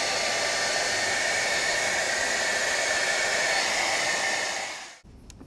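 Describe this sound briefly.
Hair dryer blowing steadily.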